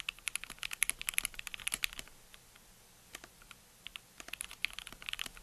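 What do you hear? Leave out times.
Fast typing on a 60% mechanical keyboard in an acrylic case, fitted with thick PBT cherry-profile keycaps: a dense run of key clacks that continues with a few brief pauses.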